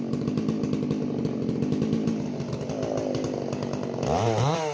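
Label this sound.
chainsaw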